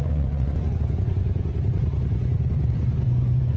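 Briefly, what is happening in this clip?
Off-road UTV engines running at idle.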